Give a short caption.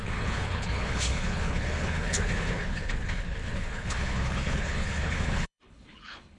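Mack semi-truck's diesel engine running and road noise heard inside the cab as the truck drives, with a few faint clicks.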